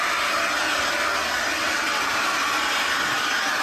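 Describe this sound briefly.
Anykit 20V battery-powered electric leaf blower running steadily, its fan whirring and pushing a rushing blast of air.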